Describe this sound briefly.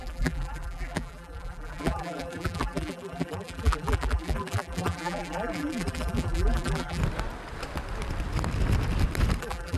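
Rain with gusts of wind rumbling on the microphone.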